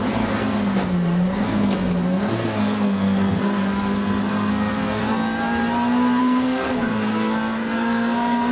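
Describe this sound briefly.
Race car engine at full racing effort, heard from inside the cockpit.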